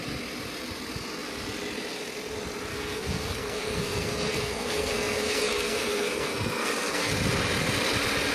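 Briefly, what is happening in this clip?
3D-printed radio-controlled model T-34 tank running through tall grass, a steady motorised drone that grows louder as the tank comes close.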